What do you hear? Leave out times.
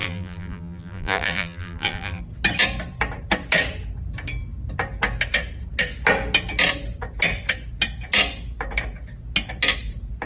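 Irregular small metal clicks and ticks of a hand tool working on a mechanical disc brake caliper. A few come early on.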